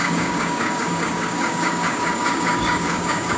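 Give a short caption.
Steady background hiss with a low hum and a faint constant high tone, pulsing quickly and evenly throughout.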